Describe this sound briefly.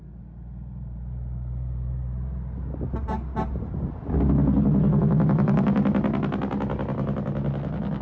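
Heavy diesel dump trucks passing close one after the other: a loaded International cabover goes by first with a rising whistle over its engine.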